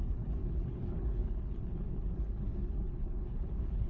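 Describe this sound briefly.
Steady low rumble of a 2007 Dodge Charger being driven, its engine and tyre road noise heard from inside the cabin.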